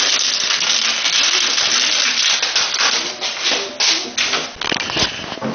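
Rustling and scraping of things being handled, with many small clicks and a couple of sharper knocks, about three seconds in and near five seconds.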